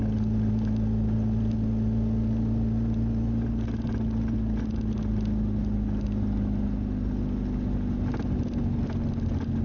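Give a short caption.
Škoda 440 Spartak's four-cylinder engine, heard from inside the cabin while driving.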